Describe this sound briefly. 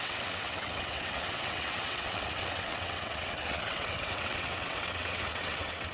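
Strings of firecrackers going off in a dense, continuous crackle.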